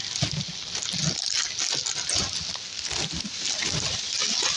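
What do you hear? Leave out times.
Cut cattle-fodder stalks and leaves rustling and crackling against the phone as the heavy bundle is carried, with irregular sharp snaps and scrapes throughout.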